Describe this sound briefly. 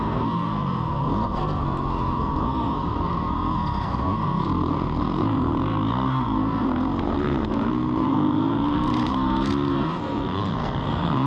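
Motocross bike engine, loud and close, revving up and dropping back again and again as the bike accelerates, shifts and slows around a dirt track.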